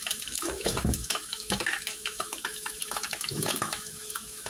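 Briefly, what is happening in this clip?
Turkey bacon frying in a cast-iron skillet: a steady hiss full of small crackles.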